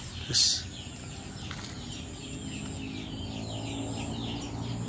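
Yard birds chirping in quick, repeated short downward calls, with chickens clucking. A low hum grows louder from about three seconds in.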